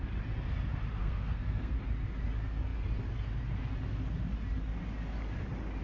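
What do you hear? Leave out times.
Small motorboat under way: its outboard or inboard engine runs with a steady low drone, mixed with wind buffeting the microphone and water rushing past the hull.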